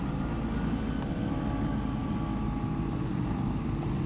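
Classic two-stroke Vespa scooter engine running while riding, its pitch wavering slightly, over a heavy steady low rumble of road and wind noise.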